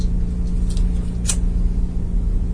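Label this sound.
wire handling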